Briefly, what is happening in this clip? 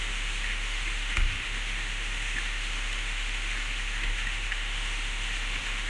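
Minced-meat balls browning in hot oil in a frying pan: a steady sizzle and crackle of the frying oil.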